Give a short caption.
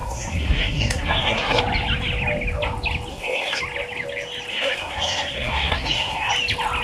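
A chorus of many birds chirping and calling over one another, with a steady faint hum underneath.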